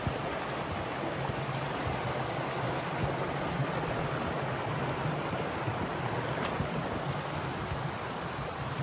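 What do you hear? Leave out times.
Shallow, rocky mountain stream rushing over stones, a steady dense roar.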